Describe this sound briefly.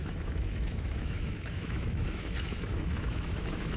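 Wind rumbling on a GoPro's microphone during a mountain-bike ride, with frequent knocks and rattles of the bike running over rough dirt trail.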